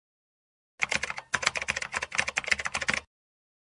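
A rapid run of clicks like keyboard typing, about ten a second and lasting a little over two seconds. It starts about a second in, with dead silence before and after.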